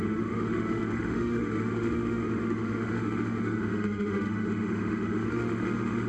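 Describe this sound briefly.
Brushless Tiger motors and propellers of a 6S multirotor, heard from its onboard camera.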